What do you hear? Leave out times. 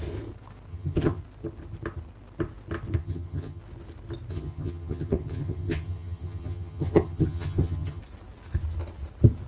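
Small irregular clicks, taps and scrapes of a small screwdriver and wire ends being worked into the screw terminals of a plastic contactor.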